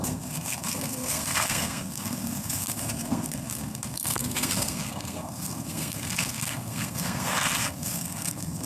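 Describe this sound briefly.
Bare hands crushing and crumbling a dry, gritty sand-cement disc: a steady gritty crunching and trickling of loose grit.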